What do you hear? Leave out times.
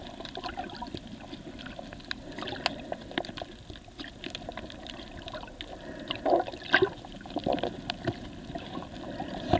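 Underwater water noise recorded by a camera submerged on a reef.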